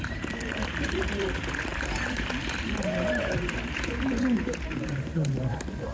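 Murmur of a crowd: several voices talking at once, none of them clear, with scattered light clicks.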